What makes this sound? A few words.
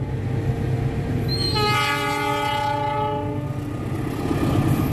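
train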